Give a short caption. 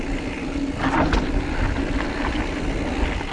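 Mountain bike rolling down a trail.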